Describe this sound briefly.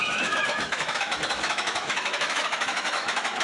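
Steel roller coaster's chain lift clattering steadily as the train climbs the lift hill: a fast, even run of metallic clacks from the chain and the anti-rollback ratchet.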